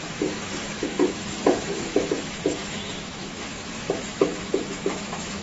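Felt-tip marker writing on paper: faint, short squeaky strokes, one after another, in two runs with a pause of about a second and a half between them.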